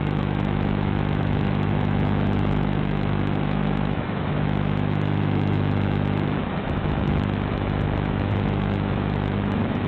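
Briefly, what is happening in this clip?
FPV racing quadcopter's electric motors and propellers running in flight, a steady multi-tone buzz through the narrow-band onboard audio.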